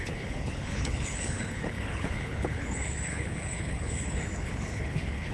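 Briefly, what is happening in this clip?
Evening city ambience: a steady low hum of distant traffic.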